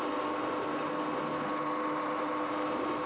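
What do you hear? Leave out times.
Sur-Ron X electric dirt bike's motor whining steadily while riding on a wet street, over a hiss of wind and tyre noise.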